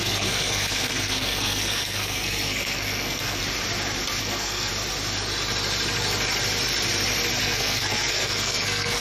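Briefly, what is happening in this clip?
Flat-die thread rolling machine running steadily, rolling threads onto bolt blanks.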